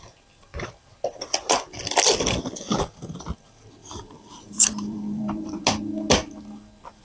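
Irregular cracks and crunches of a hand cutting tool breaking up a privet stump, the loudest near the middle and three sharp snaps late on. A low hum runs for about two seconds past the middle.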